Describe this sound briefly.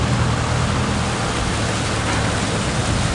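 Paddlewheel aerators churning the water of fish-farm tanks: a steady rushing splash.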